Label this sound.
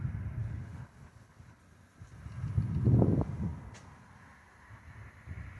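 wind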